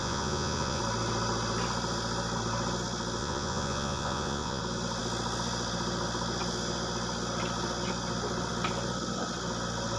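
Diesel engine of a JCB 3DX backhoe loader running steadily while its backhoe arm swings and lifts a bucket of soil, with a few light clicks in the second half.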